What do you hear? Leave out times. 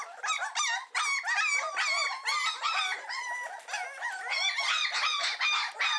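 A litter of Cane Corso puppies crying together, many high-pitched whines and yelps overlapping without a break.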